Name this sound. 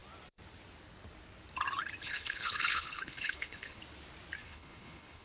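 liquid pouring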